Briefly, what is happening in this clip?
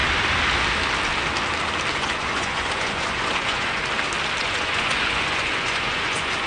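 Steady, soft rain falling, an even hiss that swells and eases gently, with faint scattered drop ticks.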